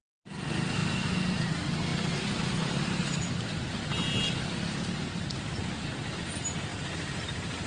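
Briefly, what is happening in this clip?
Floodwater gushing up out of a street manhole with a steady rushing hiss. After a short break, motor traffic (a truck, motorbikes and cars) drives through water covering a road, engines running over the wash of the water.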